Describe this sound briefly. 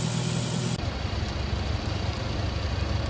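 Heavy rain pouring down steadily, with a car engine idling close by.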